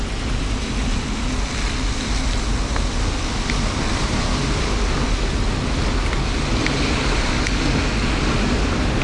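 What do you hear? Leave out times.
Wind rumbling over the microphone of a handlebar-mounted GoPro Hero 8 as a trekking bike rolls along: a steady low buffeting.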